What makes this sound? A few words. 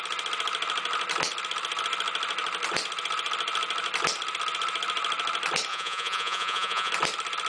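model engine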